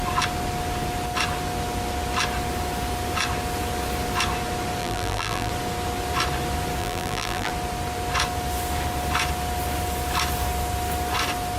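Wall clock ticking steadily, about one tick a second, over a faint steady hum.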